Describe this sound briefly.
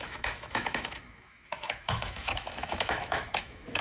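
Precision screwdriver backing the bottom-case screws out of a laptop: an irregular string of small clicks and taps of the bit on the screws and case.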